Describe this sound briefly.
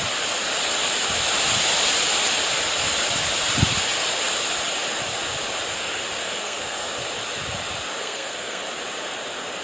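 Wind outdoors.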